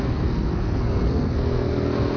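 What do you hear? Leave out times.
Go-kart engine heard from onboard the kart, with wind buffeting the microphone.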